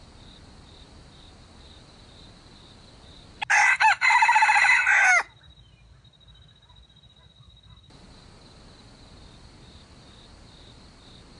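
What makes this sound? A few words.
rooster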